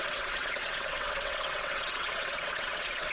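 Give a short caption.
Steady rain falling, an even hiss without distinct separate drops.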